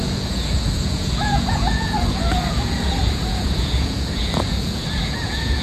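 A rooster crowing once, about a second in, over a steady low rumble.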